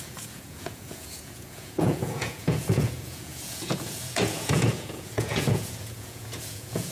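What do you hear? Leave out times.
A wooden-framed seed-cleaning screen being worked over an aluminium sheet pan, its frame knocking against the pan in a run of irregular knocks as seed and chaff are sifted through the mesh.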